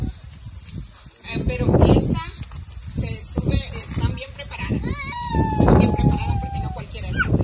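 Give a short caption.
Speech from a person at the podium, heard through loudspeakers.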